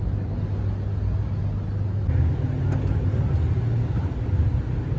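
A motor engine running steadily with a low hum over street noise. A little over two seconds in, its pitch shifts slightly higher, and there is a faint click about three seconds in.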